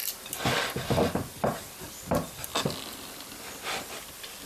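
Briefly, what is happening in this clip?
Metal ice cream scoop scraping and digging through hard-frozen ice cream in a glass bowl, with scattered light clicks and knocks of metal against glass.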